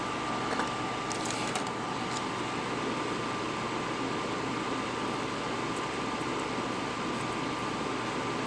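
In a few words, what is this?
electric fan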